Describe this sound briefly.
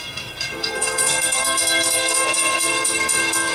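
Amtrak Auto Train locomotive horn sounding for a grade crossing in the standard pattern: long, long, short, long.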